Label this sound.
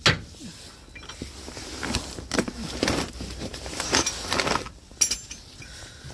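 hammer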